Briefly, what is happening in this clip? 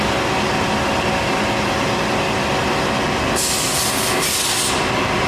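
Refrigerant recovery machine running, its compressor pulling refrigerant out of the heat pump into a recovery cylinder with a loud, steady mechanical whir.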